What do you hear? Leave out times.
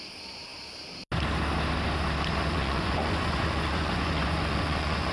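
A steady high hiss.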